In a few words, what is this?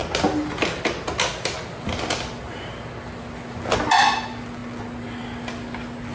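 motorcycle chain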